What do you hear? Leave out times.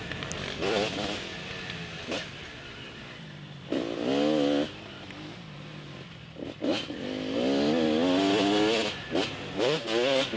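Motocross bike engine revving up hard and backing off again and again, its pitch climbing with each burst of throttle, with quieter stretches off the throttle between.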